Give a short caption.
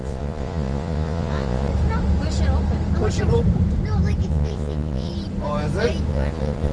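Steady low rumble of a car's road and engine noise heard from inside the cabin while driving, with quiet talking over it.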